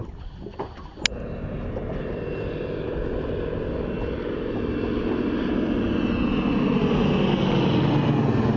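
A sharp click about half a second in, then the engine drone of three aircraft flying over in formation, building steadily louder as they approach and starting to drop in pitch near the end as they pass overhead.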